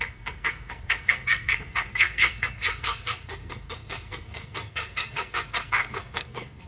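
An animal giving a rapid series of short clucking calls, about five a second for some six seconds, loudest in the middle, then a few more just before the end.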